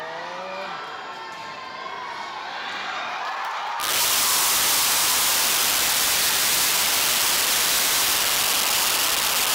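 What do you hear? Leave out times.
Arena crowd during a high bar routine.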